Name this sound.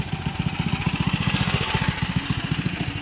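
minibike engine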